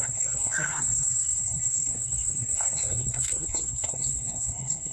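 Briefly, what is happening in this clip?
Steady high-pitched insect drone with a few short bird calls over a faint low hum, in open riverside surroundings.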